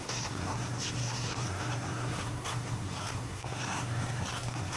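Scissors snipping through tightly wound, hairy wool yarn: faint, crisp snips coming irregularly, several over the few seconds, over a low steady hum.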